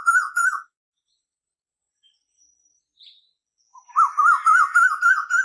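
Koel calling: a fast run of short, rising notes, about six a second, that stops just under half a second in. After a pause, a second run starts about three and a half seconds in and lasts nearly two seconds.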